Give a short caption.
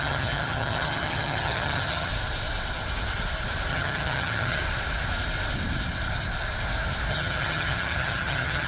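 Steady rush of wind on the microphone and tyre noise from a road bicycle riding along a city street.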